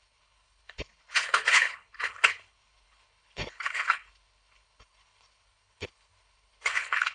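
Plastic sewing clips clicking and linen fabric rustling as hands clip a strap handle onto a tote bag, in four short bursts.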